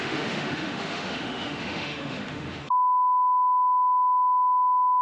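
Engine noise from a smoking Superstock pulling tractor for about three seconds, then a loud, steady one-pitch bleep tone is edited in and abruptly replaces all other sound.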